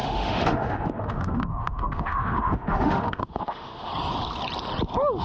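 Surf water rushing and splashing over a GoPro at water level on a bodyboard, a dense churning wash with sharp crackles of spray. It drops away briefly a little after the middle. Near the end there is a short squeal that rises and then falls.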